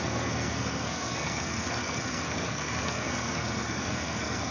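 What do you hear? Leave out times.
A tractor-driven Surjeet paddy thresher running steadily while it threshes rice.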